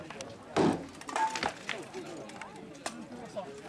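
A few sharp knocks and clinks, the loudest about a second in and another near the end, over people talking in the background.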